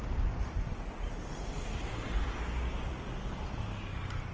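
City street traffic: the hiss of a car passing, over an irregular low rumble of wind buffeting the microphone.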